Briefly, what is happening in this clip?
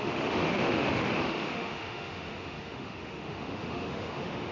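Ocean surf.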